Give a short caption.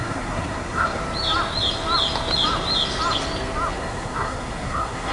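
Birds calling.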